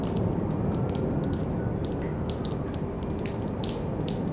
Charleroi, Belgium - Rain in an abandoned factory
Into an abandoned factory, its smelling very bad the ammonia and benzol products. Its raining, landscape is very sad. Far away a siren reverberates.